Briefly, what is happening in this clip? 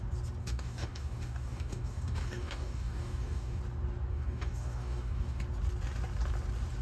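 Hands crumbling, squeezing and patting soft dried gym chalk reforms in loose powder, with scattered soft crunches and crackles, over a steady low background rumble that is louder than the chalk.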